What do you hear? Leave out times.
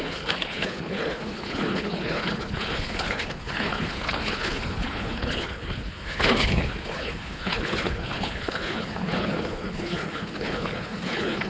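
A 2012 Giant Glory downhill mountain bike being ridden fast down a dirt jump trail.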